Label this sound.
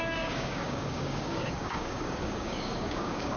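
spoon on pot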